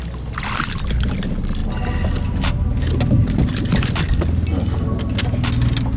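A bass being landed on a boat deck: splashing near the start, then a flurry of knocks, clicks and rattles as the fish flops on the deck among the tackle, the loudest knock about three seconds in, over a low steady hum.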